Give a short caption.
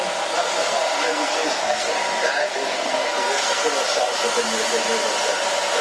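Handheld hair dryer running steadily, blowing on freshly washed hair: a steady rush of air with a thin, even whine.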